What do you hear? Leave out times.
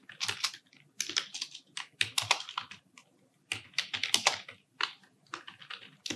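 Typing on a computer keyboard: short runs of quick keystrokes with brief pauses between.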